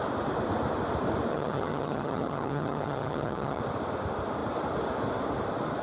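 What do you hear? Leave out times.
Steady rush of sea surf breaking along a sandy beach, with wind buffeting the phone's microphone.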